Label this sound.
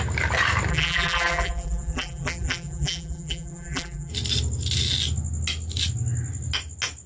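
plastic toys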